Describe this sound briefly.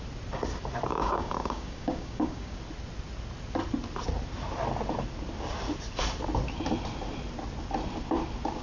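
Hand screwdriver working screws in a sheet-metal amplifier box, with scattered light clicks, metallic knocks and rattles.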